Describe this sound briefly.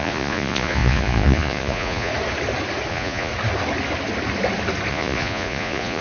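Shallow river flowing past the bank, a steady rush of water.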